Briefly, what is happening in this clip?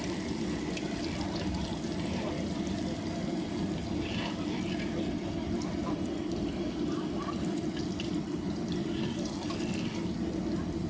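Steady loud sizzle of batter-coated fritters deep-frying in a large iron kadai of hot oil, stirred and lifted with a slotted metal skimmer.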